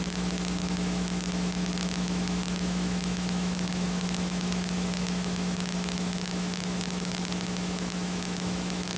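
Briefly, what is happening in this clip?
Steady hiss with an unbroken electrical hum and nothing else: the empty audio track of an old silent home-movie film transferred to video.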